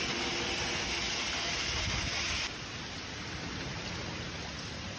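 Water gushing and running out of pool pump plumbing onto wet ground, a steady hissing rush. About two and a half seconds in the hissier part drops away suddenly, leaving a quieter, steady water rush.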